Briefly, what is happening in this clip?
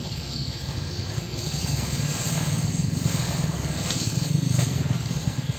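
Cattle-barn ambience: insects buzzing steadily and birds chirping over a constant low rumble.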